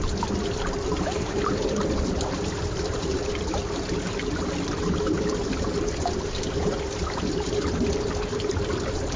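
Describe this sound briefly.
Steady trickling and bubbling of aquarium water, with air from an air stone rising through the tank, a continuous wash of fine crackles.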